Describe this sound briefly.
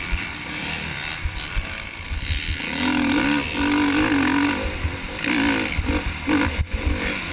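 Motocross bike engine revving hard and dropping off again and again as the rider accelerates, shifts and backs off around the track, heard from a helmet-mounted camera with wind rumbling on the microphone and knocks from the bike over bumps.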